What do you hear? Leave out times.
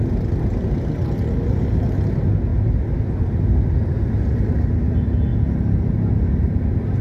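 Nissan car with a 1300 cc engine heard from inside the cabin, driving slowly in traffic: a steady low engine hum with road noise.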